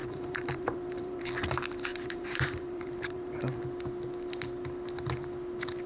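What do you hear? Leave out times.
Clear plastic blister packaging crackling and clicking as fingers work a small DC motor loose from it.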